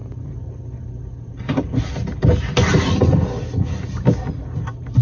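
Square of origami paper being folded diagonally in half and creased by hand: paper rustling and sliding against a hard tabletop, with a sharp tap about two seconds in and a few lighter taps after.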